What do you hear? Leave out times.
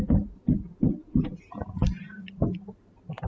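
Dry-erase marker writing on a whiteboard: an irregular run of short taps and strokes as letters are written out.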